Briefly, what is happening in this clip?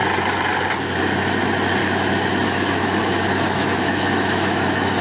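Truck-mounted borewell drilling rig running steadily while drilling, its engine and compressed air blowing rock dust and cuttings out of the bore.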